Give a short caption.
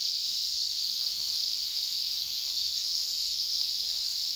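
Steady, loud, high-pitched chorus of insects droning without a break.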